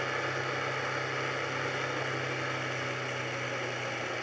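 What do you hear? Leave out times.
Motorcycle engine running at a steady cruise with constant wind and road noise, heard from a camera mounted on the bike's handlebars.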